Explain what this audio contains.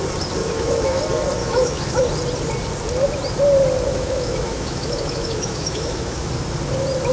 Soundscapes > Nature
la vilaine summer meadow pm2
Large Meadow in a sunny summer afternoon in a swarmy field, near the river "La vilaine". Insects as flies and orthoptera, birds are (according to Merlin): wood pigeon, turkish turtle, goldfinch, zitting cisticola, ...), a small shepp's bell, and other discreet presences (bike, faraway voices, buzzard,...). Rich and lively ambiance.